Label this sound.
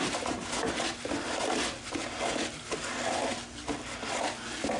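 paper towel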